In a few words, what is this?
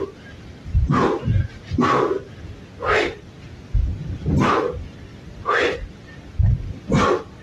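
exhalation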